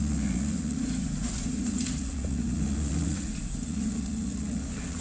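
Off-road 4x4's engine idling while the vehicle sits stuck deep in a creek, its pitch wavering slightly up and down, still running rather than stalled.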